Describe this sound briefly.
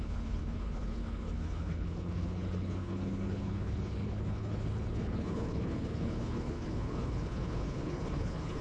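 Helicopter engine and rotor running steadily.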